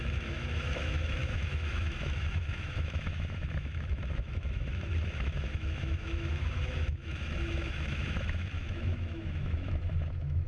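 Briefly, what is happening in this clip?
Wind buffeting a camera microphone mounted on the outside of a sports car during an autocross run, with the car's engine underneath, its pitch rising and falling as the driver accelerates and brakes between cones.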